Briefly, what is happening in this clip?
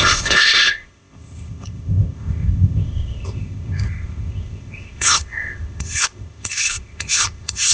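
Sandpaper wrapped round a wooden stick rubbed back and forth on a steel knife blade, hand-sanding it toward a polish.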